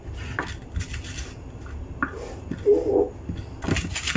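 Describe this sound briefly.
Wooden pestle (ulekan) crushing and grinding shallots, garlic and peppercorns on an earthenware cobek mortar, wood on clay.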